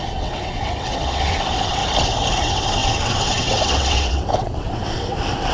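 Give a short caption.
Baitcasting reel being cranked to retrieve a lure, with wind on the microphone.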